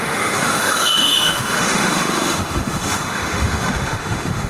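A motorcycle running along the road, its engine mixed with road noise, with a short high-pitched tone about a second in.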